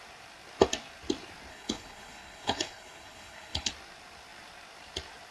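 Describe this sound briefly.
Computer mouse clicking: about ten short sharp clicks at irregular intervals, several in quick pairs.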